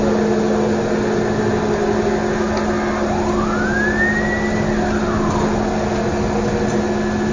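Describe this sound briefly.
Inside a moving trolleybus: a steady electrical hum over road noise.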